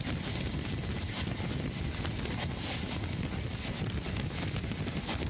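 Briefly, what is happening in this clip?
Heavy wind buffeting the microphone at the open door of a fast-moving express train, over the steady rumble of its wheels on the rails. A parallel train is running alongside on the next track.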